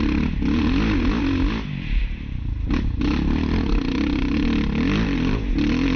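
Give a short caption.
Enduro dirt bike engine revving hard, rising and falling in pitch with frequent short throttle cuts, heard close-up from a bike-mounted onboard camera.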